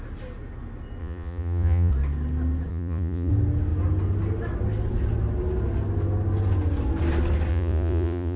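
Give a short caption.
Interior sound of a 2002 New Flyer D40LF diesel city bus: a low idle rumble while stopped.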